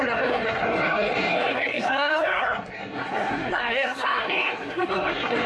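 Group chatter: several people talking over one another in a crowded room, with no single voice standing out.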